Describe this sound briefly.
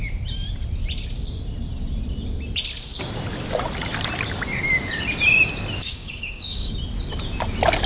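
Songbirds chirping and singing over a low rumble.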